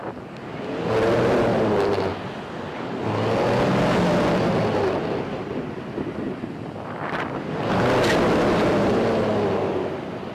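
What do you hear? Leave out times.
Wind buffeting the microphone of an iPod camera hanging from a kite.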